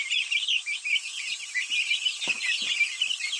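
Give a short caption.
A brood of young Easter Egger chicks peeping continuously while they feed, many short high-pitched chirps overlapping, with a few sharp taps scattered through.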